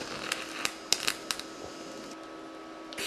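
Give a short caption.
TIG welder tack welding steel.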